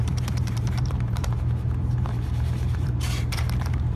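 Stacked poker chips in a paperboard chip box clicking lightly against each other and the insert dividers as fingers push on the stacks to test how snugly the box holds them: a run of small clicks in the first second and a half, then a brief scraping rustle near the end.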